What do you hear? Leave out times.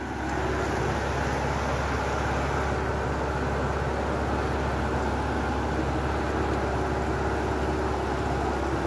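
Sonalika 75 HP tractor's diesel engine running steadily under way, heard from the driver's seat.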